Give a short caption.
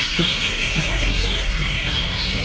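Outdoor park ambience: small birds chirping repeatedly over a steady low rumble.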